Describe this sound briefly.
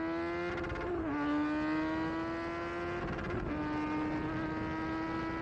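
Kawasaki inline-four motorcycle engine accelerating hard through the gears.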